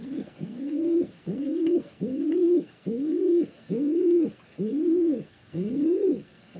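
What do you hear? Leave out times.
Pigeon cooing over and over.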